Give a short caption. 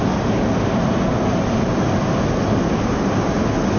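Stationary steam engine with a large spinning flywheel, driving belt-powered sawmill machinery: a steady, loud mechanical running noise.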